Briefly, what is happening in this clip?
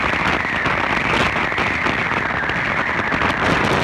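Loud, steady wind rush buffeting the microphone of a moving vehicle, with its engine and road noise underneath.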